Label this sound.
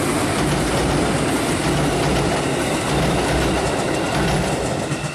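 train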